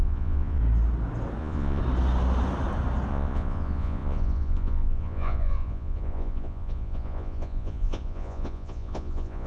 Cl., Bogotá, Colombia - Santa Ana park
In this audio you will hear how the Santa Ana park sounds in the afternoon with sounds of birds, cars, children screaming and running, in the distance you can also hear a game of tennis and shots from the practice site of the Colombian army
Región Andina, Colombia